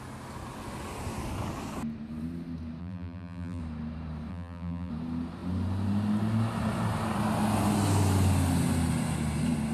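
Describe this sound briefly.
Lamborghini Gallardo's V10 engine running as the car drives off up the street.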